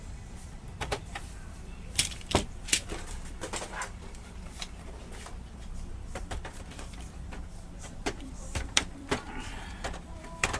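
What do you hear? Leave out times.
Scattered plastic clicks and knocks from a disassembled Brother DCP-T710W inkjet printer being handled as its scanner unit is lifted, over a steady low hum.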